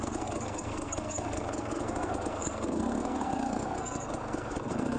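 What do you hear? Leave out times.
Dirt bike engine running while the bike is ridden at low speed. The revs stay fairly steady, with small rises and falls as the throttle is worked.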